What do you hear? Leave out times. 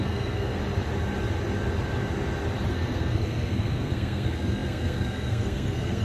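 Crane engine running steadily while it holds the hot tub aloft, a constant low rumble with a faint steady whine above it.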